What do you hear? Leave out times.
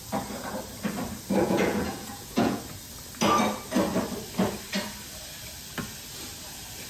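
Cutlery and dishes clinking and clattering.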